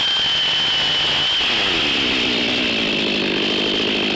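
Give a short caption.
Husqvarna 555 two-stroke chainsaw running at high revs, cutting into the trunk of a dead ash.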